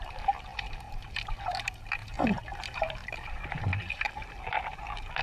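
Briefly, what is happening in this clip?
Underwater sound picked up by a snorkeler's camera: a steady watery hiss with many scattered sharp clicks and crackles, and a few brief gurgles.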